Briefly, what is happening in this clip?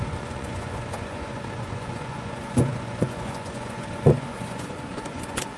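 Sharp clicks and scrapes of a screwdriver and fingers working the metal terminal block and cover of a Kisaiden TG-150 stick welder.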